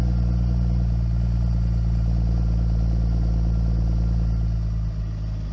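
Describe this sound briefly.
Farm tractor's diesel engine running steadily while driving along a farm track.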